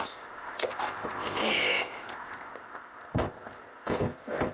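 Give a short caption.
Jump-starter leads and their spring clamps being handled and clipped onto a car battery's terminals: irregular clicks, knocks and rustling of cable and plastic.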